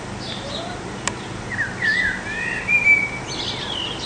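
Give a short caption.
Songbirds chirping and singing.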